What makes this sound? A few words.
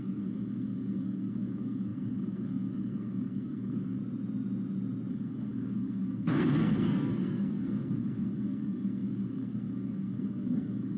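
boom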